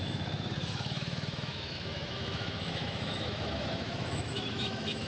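Street traffic close by, dominated by a motor vehicle's engine running with a steady, dense low rumble, and a few faint high tones over it.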